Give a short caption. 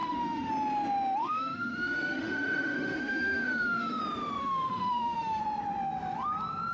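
Fire rescue truck siren wailing: each cycle jumps up quickly.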